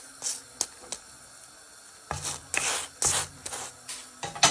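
Wooden spatula pressing and rubbing a roti as it puffs up on a hot pan: a string of short scrapes and swishes with a few light taps, the sharpest one near the end.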